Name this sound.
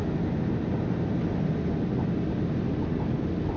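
ferry engine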